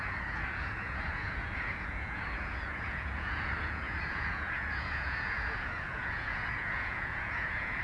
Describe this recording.
canada geese at lake nieder neuendorfer see (a part of the havel river), the city, the country & me: march 17, 2012